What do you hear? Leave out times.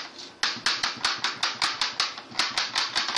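A seal (chop) dabbed repeatedly into red seal paste in a porcelain dish to ink it.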